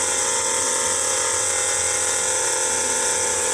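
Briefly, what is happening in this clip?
Small electric air compressor running with a steady, buzzing hum.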